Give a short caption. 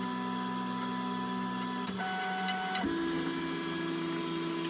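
Stepper motors of a home-built Prusa i3 3D printer whining through a series of short moves during G29 auto bed leveling, the pitch changing with each move, over a steady hum.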